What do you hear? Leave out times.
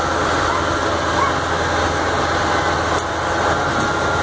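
Farm tractor's diesel engine running steadily while it tows a passenger wagon, heard from the wagon behind it as an even drone.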